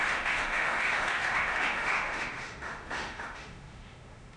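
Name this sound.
applause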